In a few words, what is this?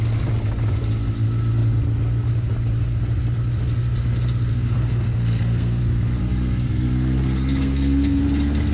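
UTV engine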